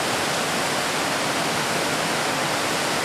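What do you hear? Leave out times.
Steady rush of a small waterfall cascading over rocks, an even unbroken hiss of water.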